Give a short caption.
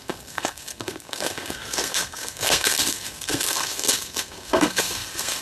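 Plastic packaging crinkling and rustling as a boxed collectible set is opened by hand, with irregular sharp crackles and tearing sounds scattered throughout.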